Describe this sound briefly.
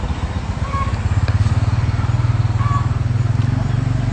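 A small engine running steadily.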